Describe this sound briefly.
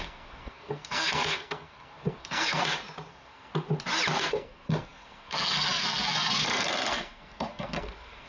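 Ryobi AirStrike cordless brad nailer firing several times in a row into a wooden frame, each shot a short whir and snap.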